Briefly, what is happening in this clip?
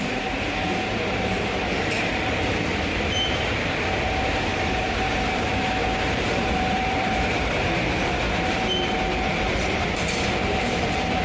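Floor-cleaning machine running.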